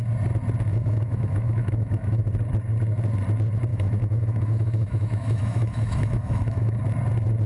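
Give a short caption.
Loud, steady, muffled rumble of wind and road vibration on a handlebar-mounted GoPro Hero 2 as a bicycle rides over wet city streets, with passing traffic mixed in.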